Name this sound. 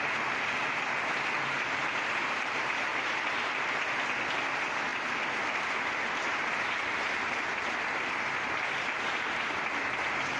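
audience applause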